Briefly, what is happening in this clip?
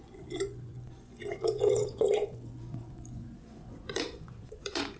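Water running from a tap into a bottle, the ringing pitch inside the bottle rising slowly as it fills. It comes as two pours with a short break between them.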